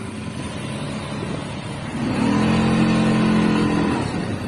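ATV (quad bike) engine running while riding. About two seconds in, the throttle opens and the engine note rises and holds for about two seconds, then drops back.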